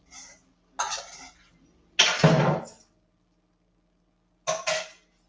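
A person coughing once, loudly, about two seconds in, with a few shorter breathy sounds before and after, over a faint steady hum.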